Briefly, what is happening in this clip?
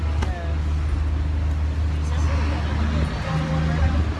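A small passenger boat's engine running with a steady low drone as the boat gets under way, no longer cutting out.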